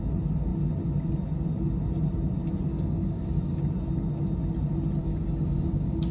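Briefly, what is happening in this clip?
Airbus A320-214's CFM56 jet engines running at taxi idle, heard inside the cabin over the wing: a steady low rumble with a constant hum. A few faint clicks sound over it.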